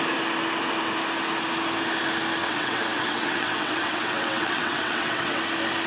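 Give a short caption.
Steady hum and noise of idling vehicles, with one constant droning tone throughout.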